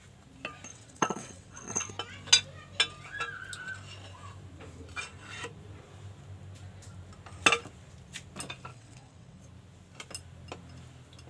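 Scattered metallic clinks and knocks as a Toyota Avanza's greased steering rack bar is handled and slid into its rack housing, the sharpest knock a little past the middle.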